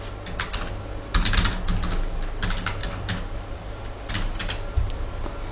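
Computer keyboard typing in short runs of keystrokes as a date range is entered, over a steady low electrical hum.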